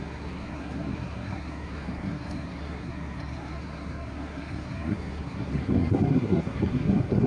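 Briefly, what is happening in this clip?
Heavy diesel machinery at an earthworks site, such as a dump truck and loader, running steadily.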